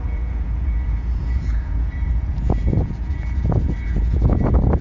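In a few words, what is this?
train horn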